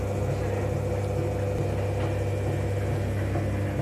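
Electric potter's wheel running, a steady motor hum with several fixed tones, as the wheel head spins a small pot of wet clay being shaped by hand.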